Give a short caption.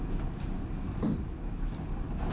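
Tornado wind heard from inside a house during a direct hit: a loud, continuous rush of wind heaviest in the low end, with debris knocking against the house.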